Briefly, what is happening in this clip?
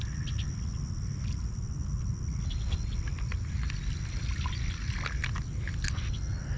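Outdoor ambience: a steady high insect drone, likely crickets, under a constant low rumble. Scattered faint clicks.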